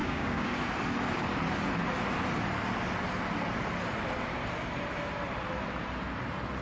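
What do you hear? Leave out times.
Steady low rumble of road traffic, mixed with the fading rolling noise of the tail end of an empty freight train of grain hopper cars moving away.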